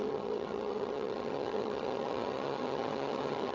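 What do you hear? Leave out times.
Milling machine running in back gear while a countersink cuts into a copper vise jaw.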